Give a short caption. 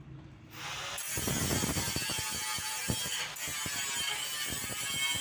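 Long steel bandsaw blades being handled and flexed, rattling and scraping with a harsh metallic noise in three loud stretches, with clicks between.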